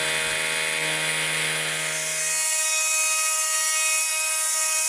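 Grizzly benchtop mini mill running, its end mill cutting four aluminium blocks at once: a steady whine with a high cutting hiss. A low hum drops out a little past halfway.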